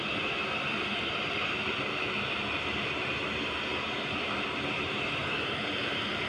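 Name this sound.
machinery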